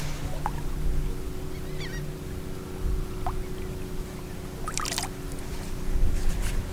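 Wind rumbling on the microphone over a steady low hum, with a few light clicks and taps.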